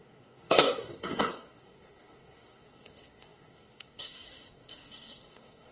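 Kitchenware clattering: two sharp clinks a little over half a second in, each with a short ring, followed by faint light handling noises.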